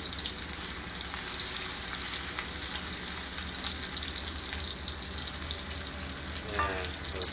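Sliced shallots and garlic sizzling steadily in hot oil in a wok while a spatula stirs them. They are being sautéed until fragrant.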